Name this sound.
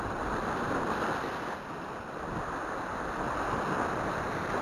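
ocean waves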